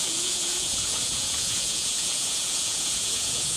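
Steady high-pitched hiss of a summer cicada chorus, even and unbroken.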